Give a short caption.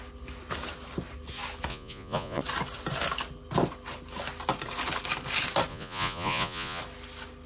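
Irregular handling noises: scattered clicks, taps and rustling, with a few sharper knocks, over a faint steady hum.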